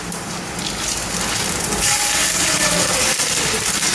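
Vegetable fritters shallow-frying in hot oil, a soft sizzle that suddenly gets much louder about two seconds in as a fritter is turned over into the oil.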